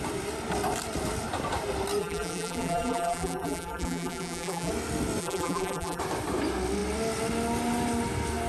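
Cat tracked hydraulic excavator running under working load, the whine of its hydraulics rising and falling in pitch as the boom moves. Several sharp cracks and clanks come through it as the machine works into the brush.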